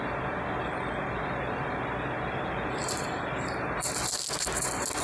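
Short hissy rustling bursts from a hand rubbing a small dog's fur close to the phone, at about three seconds in and again, louder and in a quick cluster, from about four seconds in. Under them runs a steady low background hum.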